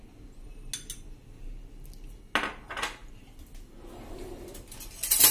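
Steel spoon clinking against a glass bowl and ceramic plate while melted ghee is spooned onto flour: a few separate clinks, then a louder clatter near the end.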